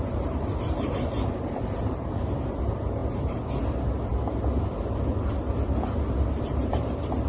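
Paintbrush dabbing and rubbing thick red paint onto paper, faint scratchy strokes coming in short runs.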